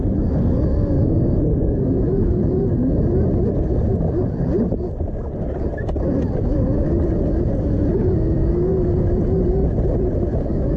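Electric motor of a Honda CRF150R dirt bike converted to electric drive, ridden over a rough dirt single track: a whine that wavers up and down with the throttle, over a constant low rumble from the ride.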